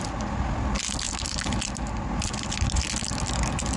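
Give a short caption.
Plastic candy wrappers crinkling and crackling in bursts as hands handle and unwrap small wrapped candies, over a steady low background hum.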